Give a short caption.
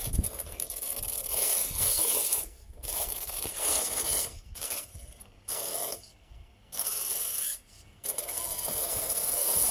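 Radio-controlled Jeep rock crawler with a brushless motor, its motor and gear train whirring in stop-start bursts as it crawls over sand and rocks, broken by many short pauses.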